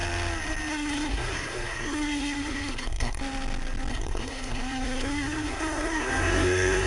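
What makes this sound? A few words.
motorcycle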